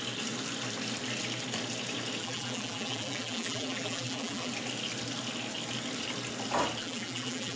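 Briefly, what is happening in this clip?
Fish frying in hot oil: a steady, even sizzle.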